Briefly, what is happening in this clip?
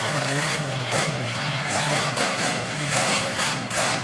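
Monster truck engine revving hard and dropping back again and again, loud throughout.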